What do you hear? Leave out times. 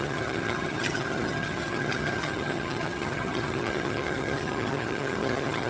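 Robot vacuum running, heard from a camera riding on it.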